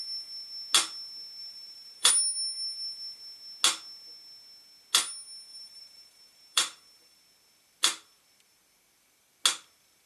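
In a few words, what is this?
metronome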